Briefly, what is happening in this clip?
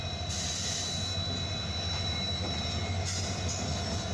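Two Indian Railways diesel freight locomotives, a WDG4D and a WDG4, with a twin-tone air horn.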